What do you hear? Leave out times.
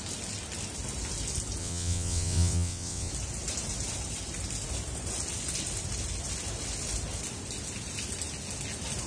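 Steady, dense rushing hiss, like heavy rain, that starts and cuts off abruptly.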